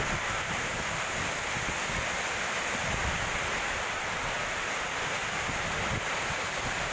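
Strong storm wind rushing steadily through banana plants, with irregular low buffeting of the wind on the microphone.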